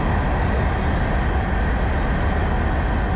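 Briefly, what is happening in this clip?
Steady low rumbling background noise, even throughout, with a few faint clicks.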